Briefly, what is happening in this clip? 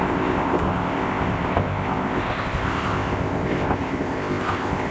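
Steady outdoor city noise of distant road traffic.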